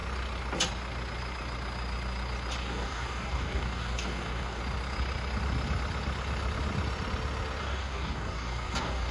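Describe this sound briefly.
John Deere 315SJ backhoe loader's diesel engine running steadily while its hydraulics work the loader arm and stabilizer leg, with a faint high whine over the engine.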